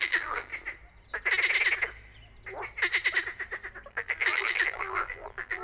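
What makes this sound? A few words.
frog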